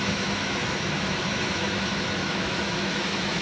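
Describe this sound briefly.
Airbus A320-family airliner's jet engines running at taxi power as it rolls slowly past.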